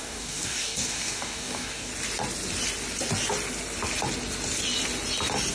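A spatula stirring raw potato chunks into a sizzling tomato and onion masala in a non-stick frying pan: a steady sizzle with irregular knocks and scrapes as the pieces are turned over.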